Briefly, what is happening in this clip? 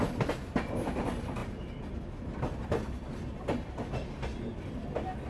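Indian Railways passenger coaches rolling out of a station, heard from an open coach door: a steady rumble with irregular clicks of steel wheels over rail joints and points.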